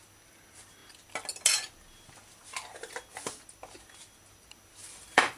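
A metal fork scraping and clinking against a plate of rice as food is eaten, in a few scattered strokes, the loudest near the end.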